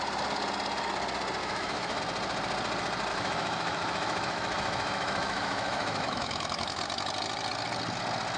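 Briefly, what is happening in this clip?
Allis-Chalmers D17 tractor engine running steadily as the tractor drives about with its front loader.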